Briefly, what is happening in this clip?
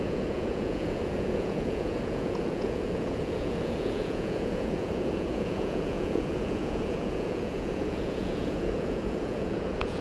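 Small mountain creek rushing over rocks through whitewater rapids: a steady, unchanging rush of water.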